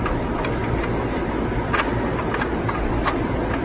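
Paper towel and fingers working on a hard plastic toy part, mostly quiet, with a few faint light ticks of plastic about two to three seconds in.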